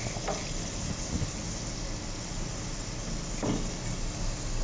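Hot oil sizzling gently in a kadhai while fried nuts are lifted out with a wire skimmer, with a couple of light knocks of the skimmer against the pan over a steady low rumble.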